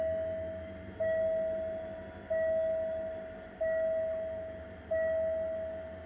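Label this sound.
crossing bell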